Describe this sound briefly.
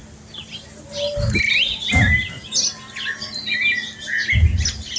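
Birds chirping and calling in the background: scattered short high chirps throughout, with a few soft low thumps in between.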